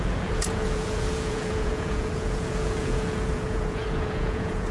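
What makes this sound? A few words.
ambience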